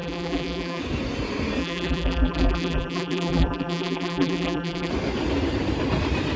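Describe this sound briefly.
Freight train cars rolling past on the rails: a steady, loud rumble of steel wheels on track that goes on without a break.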